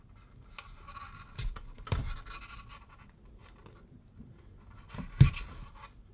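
Fingers scratching and rustling against a thin red-and-black wire lead and its small plug, with a few sharp clicks and taps, the loudest about five seconds in.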